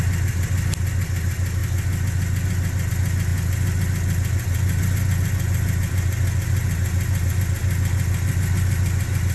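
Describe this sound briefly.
Built 468 cubic-inch big-block Chevy V8 in a 1968 Chevrolet Chevelle idling steadily through long-tube headers and dual exhaust, with no revving.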